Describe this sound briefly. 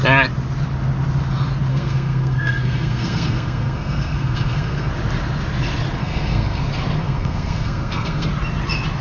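RV engine idling, heard inside the cab as a steady low rumble.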